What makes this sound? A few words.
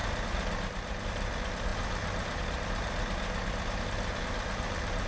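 vehicle engine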